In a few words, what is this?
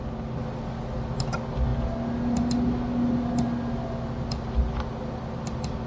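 mouse and keyboard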